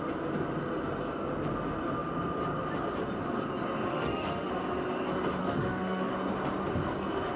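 Hakone Tozan Railway Moha 1 electric railcar running, heard from its cab: the steady hum of its nose-suspended traction motors and gearing over the rumble of steel wheels on rail, with a few faint clicks about halfway through.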